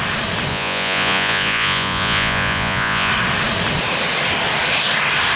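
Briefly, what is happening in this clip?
Boeing 737 jet engines running.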